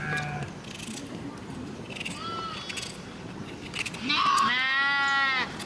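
A sheep bleats once, loud and long, about four seconds in and lasting about a second and a half, after a few fainter, shorter calls.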